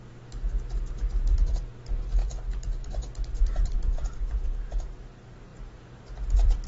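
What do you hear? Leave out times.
Typing on a computer keyboard.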